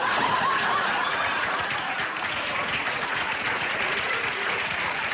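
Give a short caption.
Studio audience applauding steadily after a punchline.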